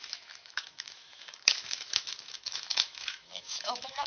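Clear plastic zip bags of beads crinkling and rustling as they are handled, in irregular crackles with one sharp crackle about one and a half seconds in.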